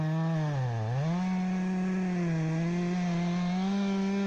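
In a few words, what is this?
chainsaw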